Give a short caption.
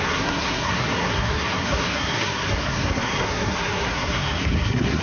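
Heavy transport truck hauling a wind turbine blade on a long trailer, its engine and tyres rumbling steadily on gravel.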